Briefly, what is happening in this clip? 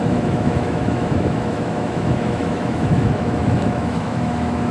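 Steady hum of air-conditioning equipment with a few fixed tones.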